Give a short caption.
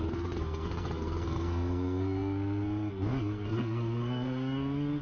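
Simson S51 moped's two-stroke single-cylinder engine, a 70 cc build with a sports exhaust, running hard under way. Its note climbs slowly.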